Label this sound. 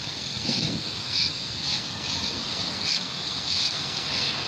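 rake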